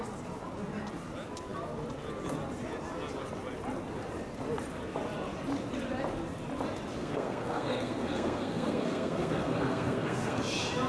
Centre, Ottignies-Louvain-la-Neuve, Belgique - City ambience
Crossing the city between the two main squares.
Ottignies-Louvain-la-Neuve, Belgium